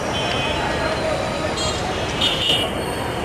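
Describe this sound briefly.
Busy railway platform: many people's voices over the steady low rumble of diesel trains standing at the station.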